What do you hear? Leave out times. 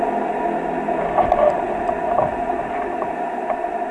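Aeolian wind harp strings sounding in the wind: a steady drone of several held tones that eases slightly.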